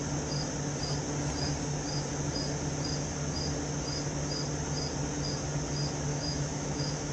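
A cricket chirping steadily, a faint high trill that pulses about twice a second, over the low steady hum of a fan.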